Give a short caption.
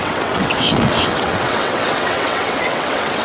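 Steady wind and ocean surf noise.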